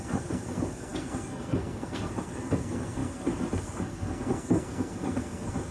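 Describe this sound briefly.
Panasonic VX6 StainMaster+ front-loading washing machine in the main wash of its Mud programme.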